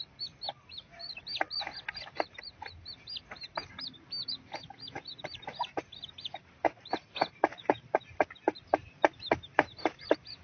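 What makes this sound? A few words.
chicks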